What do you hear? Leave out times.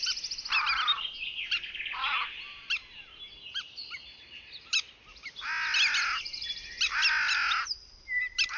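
Forest birds singing in bouts of fast, high chirping with short pauses between, and sharp clicks among them.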